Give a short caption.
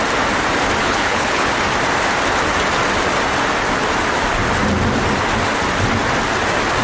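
Steady, dense rainfall.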